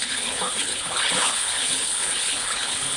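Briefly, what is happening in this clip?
Ground mustard-and-spice masala with turmeric and green chillies sizzling steadily in oil in a large metal kadhai, with a metal spatula scraping and stirring it in short clicks now and then in the latter half. This is the masala being fried (bhuna) before water goes in.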